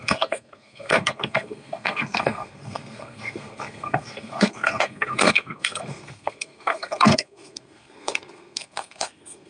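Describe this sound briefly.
Manual die-cutting machine being cranked to roll a die-and-plate sandwich through, with many plastic clicks and clacks and a faint grinding under them.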